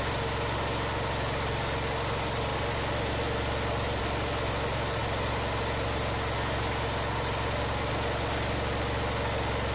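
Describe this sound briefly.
A 17 hp GX420-type single-cylinder engine fitted with an LPG conversion kit runs steadily, driving a mini paddy huller that is milling rice, so the engine's drone is mixed with a dense, even milling noise.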